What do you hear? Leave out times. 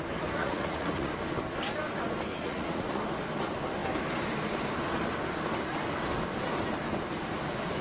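YDM4 metre-gauge diesel locomotive running steadily along the track, heard from right beside it: a loud, even mix of engine and running noise.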